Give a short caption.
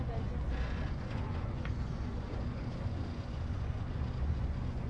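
Steady low rumble of a whale-watching boat's engine, with faint background voices of people aboard.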